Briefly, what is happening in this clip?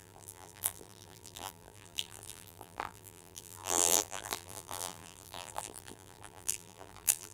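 Close-miked biting and chewing of a goat leg's skin and meat: irregular short crunches and clicks, with a few louder bites.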